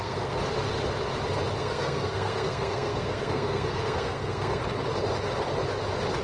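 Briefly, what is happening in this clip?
Diesel railcar running along the line, heard from inside the carriage: steady engine drone and rolling rail noise, with wheels clicking over rail joints.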